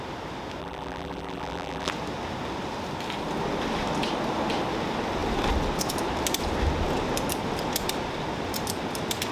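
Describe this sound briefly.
Wind rushing over the microphone, swelling and easing.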